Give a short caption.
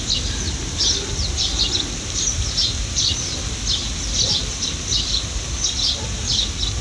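Small birds chirping rapidly and irregularly in short high notes over a low steady rumble.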